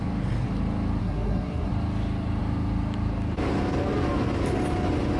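Steady machine hum with several constant tones, jumping louder and fuller about three seconds in.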